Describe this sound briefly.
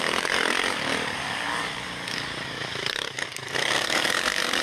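Dirt bike engine revving hard and backing off again and again as it is ridden around a motocross track, heard close up with wind rushing over the microphone.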